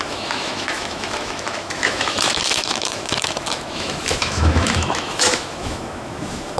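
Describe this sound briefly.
Plastic bag of dry cat treats crinkling and rustling in irregular bursts, while the treats are scattered onto a tiled floor.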